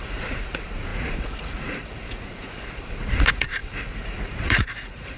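Whitewater river rushing around a paddled raft as a steady noisy wash with a low rumble. Sharp loud knocks cut through about three and a half seconds in, twice in quick succession, and once more a second later.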